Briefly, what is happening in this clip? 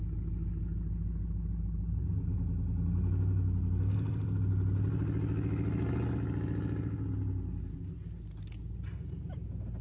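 Chevy Silverado pickup's engine running as it drives a wooded trail, heard from inside the cab, with the revs rising and falling a few times.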